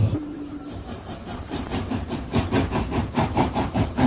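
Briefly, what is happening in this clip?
Steam saddle-tank locomotive working a train.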